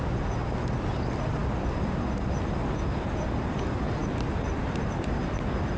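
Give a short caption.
Steady outdoor night ambience on a city waterfront: a low, even rumble of distant city noise with a faint high chirp repeating at even intervals and a few soft clicks.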